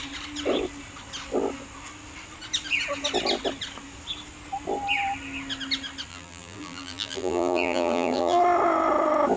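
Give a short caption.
Hens calling in their nest boxes.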